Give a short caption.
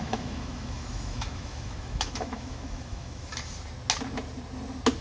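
Sewer inspection camera's push cable being reeled back.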